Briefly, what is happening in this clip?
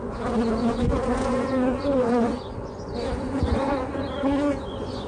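Honeybees buzzing around an open plastic five-frame nuc hive, a steady drone of several wavering pitches. A few sharp knocks as the hive frames and plastic box are handled.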